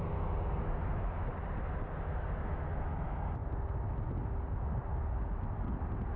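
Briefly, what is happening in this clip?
Subaru Impreza's flat-four engine and tyre noise while driving at speed: a steady rumble with the engine note holding.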